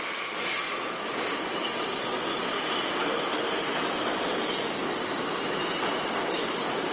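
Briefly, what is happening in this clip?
New York City subway train moving along the rails: a steady steel-wheel rumble.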